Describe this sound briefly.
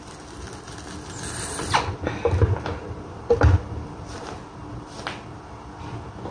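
Scattered light knocks and clatters of kitchen handling at a countertop with an electric flatbread press and metal trays.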